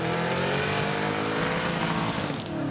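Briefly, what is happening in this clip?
A supercharged Holden Commodore burnout car's engine is held at high revs while its rear tyres spin in a burnout.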